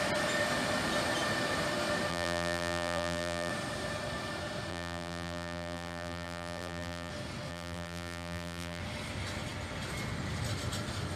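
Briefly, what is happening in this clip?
DB Cargo E.483 electric freight locomotive approaching and passing with a train of closed freight wagons.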